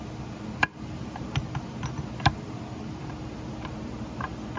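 Sharp metal clicks and clinks of transmission gears, shafts and shift forks being worked into a Honda Pioneer 1000 sub-transmission case. The loudest come about a second in and near the middle, with lighter ticks toward the end, over a steady low hum.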